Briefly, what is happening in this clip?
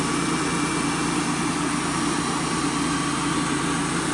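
Wood-Mizer LT35 portable band sawmill running steadily as its band blade saws through a wide cant, the engine holding a constant note.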